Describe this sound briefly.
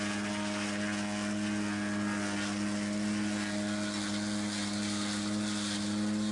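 Caravaggi CIPPO 7 compact branch chipper with its engine running at a steady speed.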